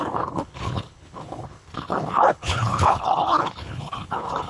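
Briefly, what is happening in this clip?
Two corgis play-fighting, growling and yapping at each other almost without a break, with frequent sharp barks throughout.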